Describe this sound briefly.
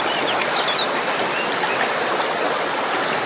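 Steady rushing of running water.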